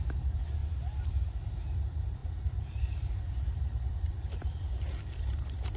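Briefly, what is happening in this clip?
Insects droning steadily at a high pitch, over a constant low rumble, with a few faint clicks.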